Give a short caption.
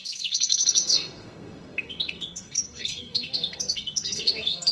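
Male European goldfinch singing: rapid, tinkling twitters and trills in several long phrases broken by short pauses.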